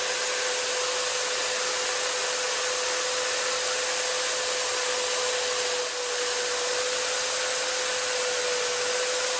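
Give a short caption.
Magnetic drill running steadily with a constant whine as its center drill cuts a starter hole into a metal square tube.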